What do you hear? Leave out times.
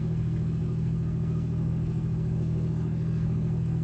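A fishing boat's engine running steadily, a loud, even low drone.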